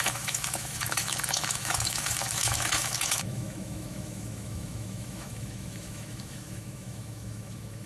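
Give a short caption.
Eggs frying in hot oil in a nonstick wok.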